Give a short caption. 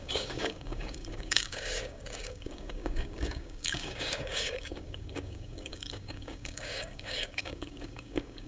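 Chewing of Maggi noodles and samosa, with a fork scraping and clinking on a stainless steel plate as food is scooped up.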